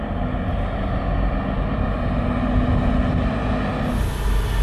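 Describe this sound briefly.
Mercedes-Benz test truck running at low speed on a test track, with a low steady engine hum. The sound changes abruptly several times as different shots are cut together, and a high hiss comes and goes between shots.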